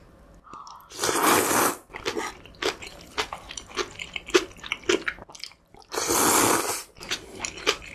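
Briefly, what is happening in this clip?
Close-miked eating of crunchy fresh spicy kimchi and cold soybean-soup noodles.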